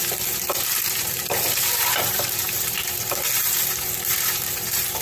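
Wooden spatula stirring and scraping cooked rice and coconut podi around a nonstick kadai, in repeated strokes over a light sizzle from the hot oil in the pan.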